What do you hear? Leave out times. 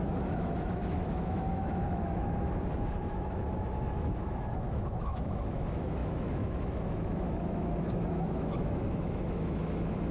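Onboard sound of a Sodi rental go-kart's engine at racing speed, its pitch climbing slowly as it accelerates and dropping back again several times, over a steady rush of noise.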